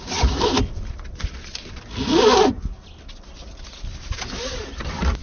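Tie-down strap webbing pulled quickly through its buckle as the strap is cinched down, a rasping zip with a wavering pitch. This happens three times, the loudest pull about one and a half seconds in and a fainter one near the end.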